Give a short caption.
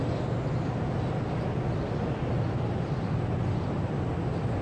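Steady low background rumble with a hiss over it, even in level throughout, with no distinct events.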